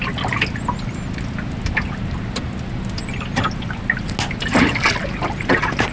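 Sea water lapping and trickling against the hull of a small boat over a steady low rumble, with scattered light clicks.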